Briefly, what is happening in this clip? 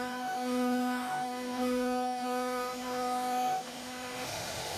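CNC wood carving router running, its spindle giving a steady whine with a hiss underneath.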